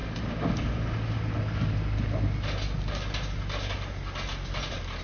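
Diesel engine of a logging truck running steadily at idle, a low even hum, with faint rustling and light knocks over it.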